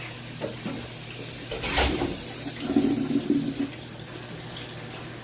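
Kitchen faucet water splashing into a stainless steel pot in a metal sink, with a rush of water about one and a half seconds in and the pot clunking against the sink about a second later. A steady low hum runs underneath.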